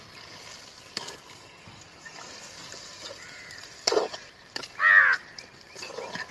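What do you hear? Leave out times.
Chicken pieces being stirred in a black iron kadai over a wood fire: a metal slotted spoon knocks and scrapes against the pan at irregular intervals over a low sizzle.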